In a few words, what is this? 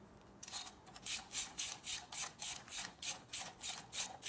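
ratchet wrench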